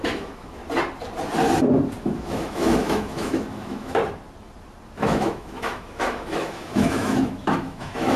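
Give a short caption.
A kitten scrambling inside a cardboard box: irregular scratching and scraping on the cardboard, with the box knocking and sliding on the floor.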